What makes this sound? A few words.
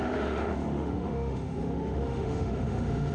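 motorcycle engine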